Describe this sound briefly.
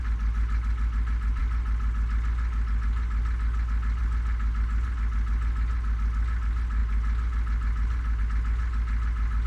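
1989 Chevrolet G20 van's 6.2-litre diesel V8 idling steadily with an even pulsing beat, heard from beneath the van. The engine is running on a newly replaced fuel transfer pump and a freshly bled fuel system after standing for a year.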